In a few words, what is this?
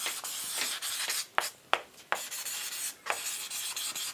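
rubbing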